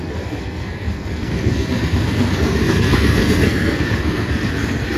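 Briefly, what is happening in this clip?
Freight train cars (covered hoppers and tank cars) rolling past at trackside, their steel wheels rumbling and clacking along the rails.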